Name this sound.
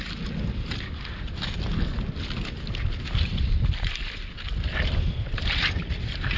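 wind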